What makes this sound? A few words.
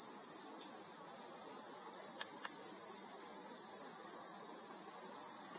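insects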